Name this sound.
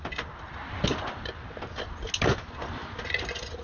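handling noise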